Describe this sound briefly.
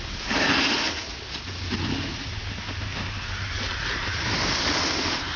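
Wind rushing over the microphone and snowboards scraping and carving across packed snow. The scraping comes in louder hissing surges.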